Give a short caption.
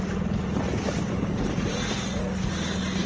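Outboard motor of a small fishing skiff running at a steady speed, with wind buffeting the microphone.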